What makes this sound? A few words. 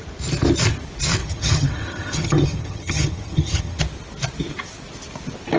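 circuit board cleaning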